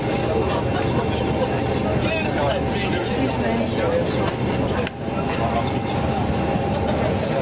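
Steady airliner cabin noise, with indistinct voices of people talking over it; the noise dips briefly about five seconds in.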